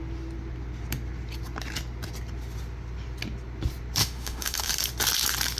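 A trading-card pack wrapper being torn open by hand, crinkling and tearing. It starts about four seconds in after a few faint taps, and grows louder toward the end.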